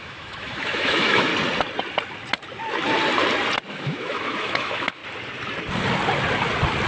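Rushing stream water, with a few sharp knocks scattered through it.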